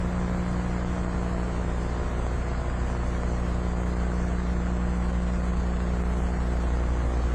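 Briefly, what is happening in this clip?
Steady low electrical hum, like mains hum, over an even background hiss, unchanging throughout with no other distinct sounds.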